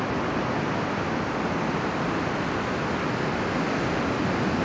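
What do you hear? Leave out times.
Ocean surf breaking and washing up the beach: a steady, unbroken rushing wash.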